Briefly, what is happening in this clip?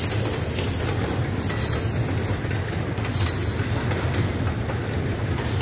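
Double-stack intermodal freight train rolling past, its well cars rumbling steadily on the rails.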